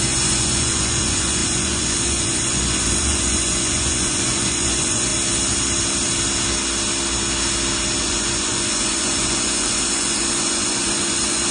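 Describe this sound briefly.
Electric pressure washer running steadily, with the motor and pump humming under the hiss of the high-pressure jet striking concrete.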